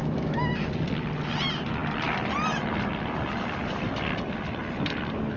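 Steady rush of wind and water aboard a sailboat under sail, with wind buffeting the microphone and a few faint short chirps.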